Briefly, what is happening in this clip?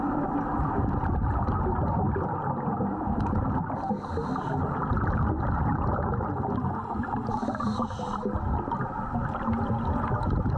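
Underwater sound in a swimming pool: a constant muffled rumble and hiss of water.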